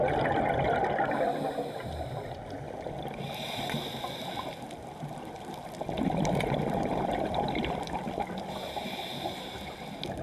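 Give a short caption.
Scuba diver breathing through a regulator, recorded underwater.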